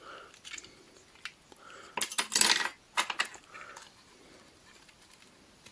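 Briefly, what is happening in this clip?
Plastic toy parts being handled and worked: quiet scattered clicks and taps.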